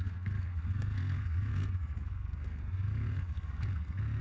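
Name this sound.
ATV engine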